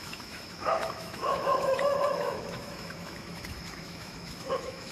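A dog whines. A short cry comes about a second in, then a longer steady whine of about a second, and another brief cry near the end.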